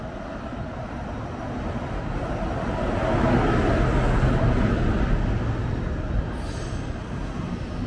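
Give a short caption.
A train passing at a station platform.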